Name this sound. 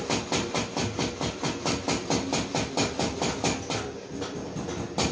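machine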